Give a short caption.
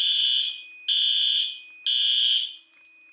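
A System Sensor P2R horn strobe on a Firelite MS-4 fire alarm panel sounds after a click from pulling a Resideo 5140MPS-1 pull station. It gives loud blasts in groups of three with a pause between each group.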